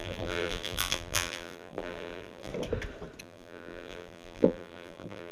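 Movement and gear noise of a player in airsoft kit: shuffling and crunching steps over rubble, with several sharp clicks and knocks, the loudest a single knock about four and a half seconds in.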